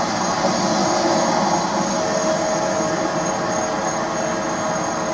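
Distant diesel locomotive running as it approaches, a steady even rumble with no horn blowing.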